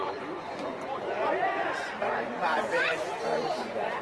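Indistinct voices of people talking, with no words clear enough to make out, a little louder in the second half.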